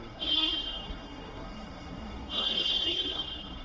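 Two honks from a vehicle horn: a short one about half a second in, then a longer one lasting about a second, over a steady low hum.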